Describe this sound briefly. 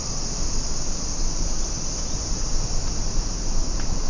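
Summer cicadas singing in chorus: a steady, unbroken high-pitched buzzing drone.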